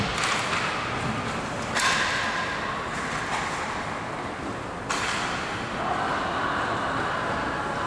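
Ice hockey play: a sharp clack at the faceoff, then the hiss of skate blades scraping and carving the ice, setting in suddenly about one and a half and four and a half seconds in, over rink ambience.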